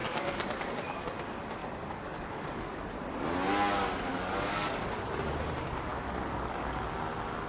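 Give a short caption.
City street traffic: cars and other motor vehicles driving past over a cobbled road, their tyres and engines making a continuous rumble.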